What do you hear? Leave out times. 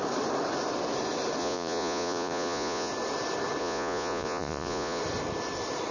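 Hair dryer on its high setting blowing air through a pipe into a charcoal forge: a steady rush of air with a thin motor whine, forcing air into the coals to drive the fire hotter.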